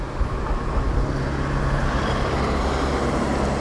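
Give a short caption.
A car driving past.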